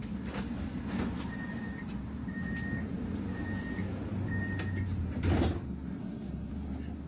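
Tram interior with a steady low rumble. Four evenly spaced high beeps of the door-closing warning are followed about five seconds in by the doors shutting with a loud thump, then a deeper rumble.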